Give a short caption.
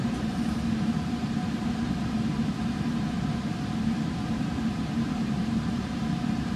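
Steady hum of a laboratory fume hood's ventilation fan: a low drone with several steady tones above it.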